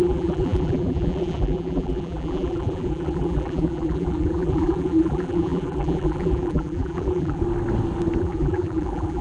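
Wind rumbling over the microphone of a camera on a moving bicycle, with a steady hum.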